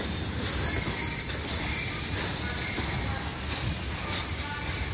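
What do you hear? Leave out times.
Freight train of covered hopper wagons rolling past close by, the wheels squealing in high thin tones that come and go, over a steady rumble with repeated clacks from the rail joints.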